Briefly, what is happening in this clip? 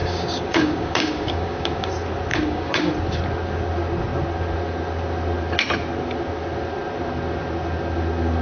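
Hammer blows on the pulley of a seized car air-conditioning compressor: scattered single and paired sharp strikes.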